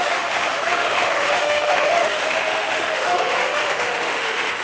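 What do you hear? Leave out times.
Studio audience and contestants applauding, a steady, dense clapping that keeps on without a break.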